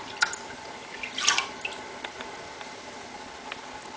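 Bleach poured from a glass measuring cup into a plastic tub of water: a sharp splash right at the start, a short burst of splashing about one and a half seconds in, then a few last drips falling into the water.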